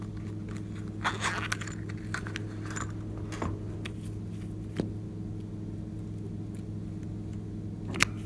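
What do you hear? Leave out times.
Hands handling a liquid lip gloss tube over a dish of slime.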